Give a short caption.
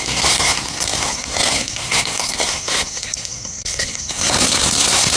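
Dry fallen leaves crackling and rustling as hands push the leaf litter aside, in irregular bursts.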